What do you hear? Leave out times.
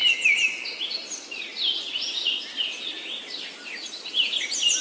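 Birds chirping and singing, with a high insect-like buzz that comes and goes.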